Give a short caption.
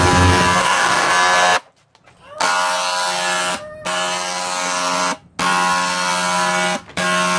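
Electric handheld paint spray gun buzzing as it sprays.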